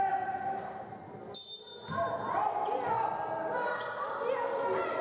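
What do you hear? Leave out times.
A basketball bouncing on a hardwood court in a large gym hall, several sharp bounces over the stretch, under the calls and shouts of players and coaches during play.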